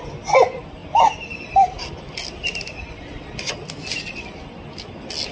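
Cardboard parcel box being handled and opened: scattered rustles and scrapes of the flaps and label. In the first two seconds there are four short rising-and-falling vocal calls.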